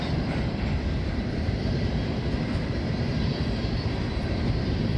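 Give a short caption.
CN covered hopper grain cars rolling past close by: a steady rumble of steel wheels on rail, with the wheels clicking over the rail joints and a faint high wheel squeal.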